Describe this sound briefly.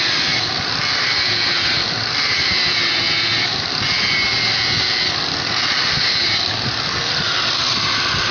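Steady machine noise: a loud hiss with a high whine running through it and faint irregular pulses, typical of workshop machinery running.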